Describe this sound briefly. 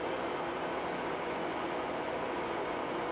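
Truck-mounted oil well workover rig's engine running steadily at a constant speed, a loud, even mechanical drone with several held tones, driving the pump that circulates fluid through the well.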